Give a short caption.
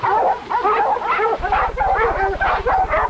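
Dogs barking and yelping in rapid, repeated bursts while baying a wild hog.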